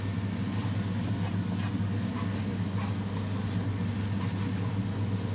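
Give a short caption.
Steady low mechanical hum from a kitchen appliance's motor or fan running continuously.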